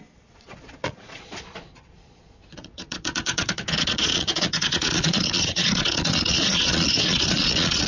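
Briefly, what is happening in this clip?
A junior hacksaw cutting through a thin metal selfie-stick tube clamped in a vise.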